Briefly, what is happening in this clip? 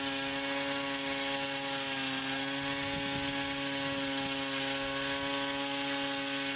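Large multirotor drone hovering, its rotors making a steady, fixed-pitch hum.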